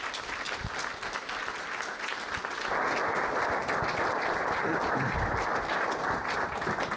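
Audience applauding, a dense patter of many hands clapping that grows louder about three seconds in and stops abruptly near the end.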